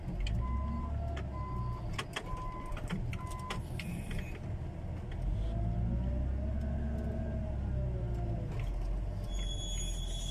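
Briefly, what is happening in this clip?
Wheel loader's diesel engine running under load, heard from inside the cab, its revs rising and falling as it works, with knocks and rattles from the machine.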